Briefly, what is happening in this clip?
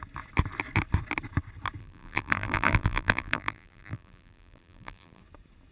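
Vehicle driving slowly on a rutted, rain-soaked mud road, heard from inside the cab: a steady low rumble with many clicks and knocks.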